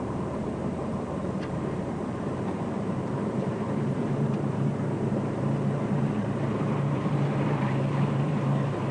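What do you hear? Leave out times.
Engine and road noise of a moving car heard from inside the cabin.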